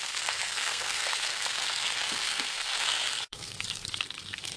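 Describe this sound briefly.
Pieces of fish deep-frying in hot oil in a wok: a dense, steady sizzle.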